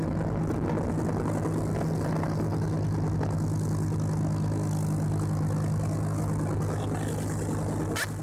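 Motorboat engine running hard at towing speed, a steady low hum over the rush of the churning wake. Near the end the level drops slightly and a few short high cries cut through.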